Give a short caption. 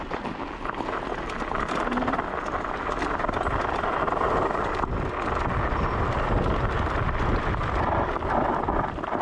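Steady rushing of wind and tyre noise from an electric scooter being ridden along a track, with a low rumble underneath.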